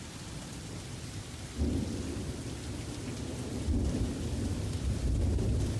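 Heavy rain falling steadily, with thunder breaking suddenly about one and a half seconds in and rumbling on, swelling again near the end.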